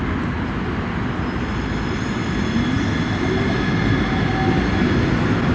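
Siemens Avenio electric tram approaching slowly on street track, its running rumble mixed with steady city traffic noise and a faint electric whine that rises in pitch about midway.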